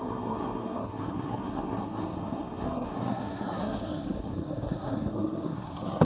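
Dive boat's engine running steadily, with one sharp knock near the end.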